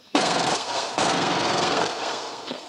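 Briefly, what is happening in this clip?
Film soundtrack gunfire.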